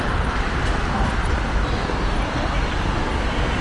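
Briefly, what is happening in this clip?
Steady road traffic.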